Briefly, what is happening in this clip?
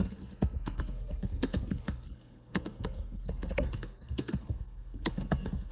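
Typing on a computer keyboard.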